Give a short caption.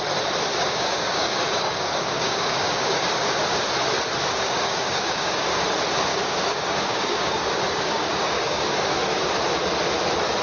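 Steady, even rushing of the Eger river in high flow, pouring over rocks and the Thusfall waterfall.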